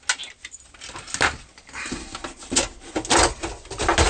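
Sheet-metal top cover of a hi-fi tuner case being handled and lifted off: a series of clicks and metal knocks, the loudest about one and a half seconds in.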